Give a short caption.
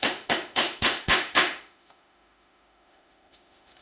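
A mallet striking a copper strap laid over a steel stake clamped in a vise, bending it into a curve.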